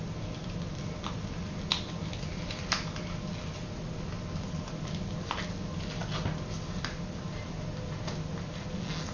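Folded origami paper units crinkling and ticking as they are handled and their tabs are pushed into each other's pockets. There are scattered soft paper clicks, two sharper ones about one and a half and two and a half seconds in, over a steady low hum.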